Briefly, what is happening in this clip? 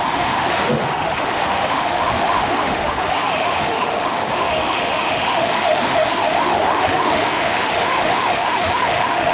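Siren of a security vehicle sounding a rapid warble.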